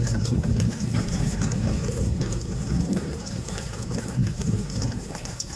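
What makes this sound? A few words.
thunder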